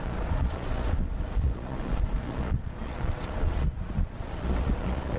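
Wind buffeting the microphone: a loud, gusty low rumble that swells and dips.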